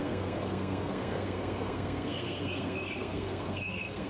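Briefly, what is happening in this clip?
Electric commuter train running along a station platform, with a steady low hum throughout.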